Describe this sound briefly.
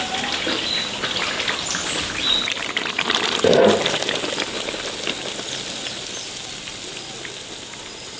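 Thick pineapple halwa poured from a wok into a metal tray.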